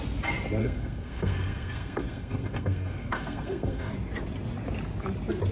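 Chess pieces set down on a board and chess clock buttons pressed in turn during a fast game: about half a dozen short sharp knocks, irregularly spaced, over a murmur of children's voices.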